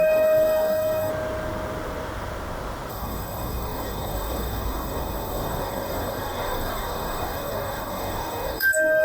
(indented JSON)
{
  "title": "writing reading window, Karl Liebknecht Straße, Berlin, Germany - Berliner Luft",
  "date": "2015-09-06 09:50:00",
  "description": "rainy sunday morning\nna plastični strehi sedi vrana\ndeževno dopoldan, nedelja, september\nposamezne kaplje dežja na pločevinasto polico\nmočan veter v krošjah dreves\nna pločniku spodaj nekaj pešcev, nekateri so z dežniki, drugi brez\npromet se pričenja gostit\nmoder dežnik in rdeč dežnik\nnebo nad Berlinom, prekrito s sivo-modrimi oblaki\nhitro potujejo z desne proti levi\niz zahoda proti vzhodu",
  "latitude": "52.52",
  "longitude": "13.41",
  "altitude": "47",
  "timezone": "Europe/Berlin"
}